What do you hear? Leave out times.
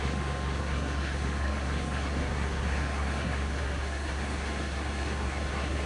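Crafft CRB80-789ST twin-tub washing machine running, its motor giving a steady low hum.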